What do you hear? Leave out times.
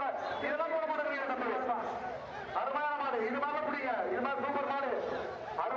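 A man speaking continuously in running commentary, with hardly a pause.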